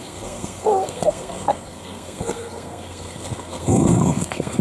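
Italian greyhound puppies play-fighting: a few short, high yelps about a second in, then a louder rough growl near four seconds.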